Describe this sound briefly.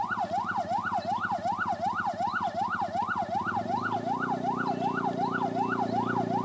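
A siren yelping steadily.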